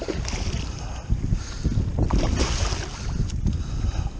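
Wind buffeting the microphone over water lapping at the kayak hull, with brief splashes from a hooked striped bass thrashing at the surface.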